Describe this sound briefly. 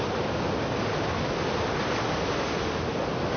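Blizzard wind blowing steadily, rising and falling in gusts.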